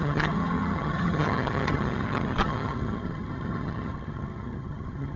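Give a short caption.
Motorcycle engine running on the move.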